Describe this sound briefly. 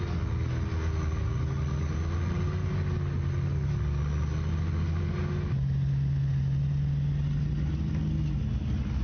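Off-road rock crawler's engine running under load, its pitch rising and falling as it is revved over the trail.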